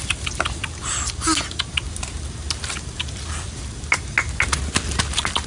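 Wooden pestle pounding red chili peppers in a stone mortar. Light clicks and rustles at first, then a run of sharp, irregular knocks from about four seconds in.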